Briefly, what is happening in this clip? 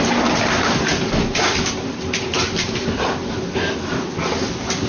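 Towel scrubbing over a wet Lhasa-Poo being dried.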